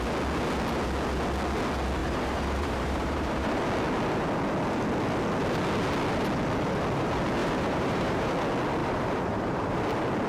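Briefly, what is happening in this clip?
Loud, steady wind and road noise of an electric scooter being ridden along a street, with traffic passing alongside.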